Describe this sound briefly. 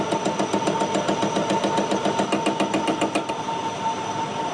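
Metal lathe running with a wrench workpiece spinning in its chuck: a fast, even mechanical rattle with a steady whine.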